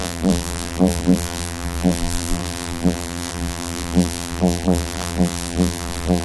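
Dry-erase marker writing on a whiteboard: about a dozen short, irregular strokes as letters are drawn, faint.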